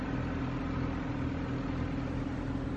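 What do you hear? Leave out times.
Mercedes-AMG C43's 3.0-litre twin-turbo V6 with performance exhaust idling steadily.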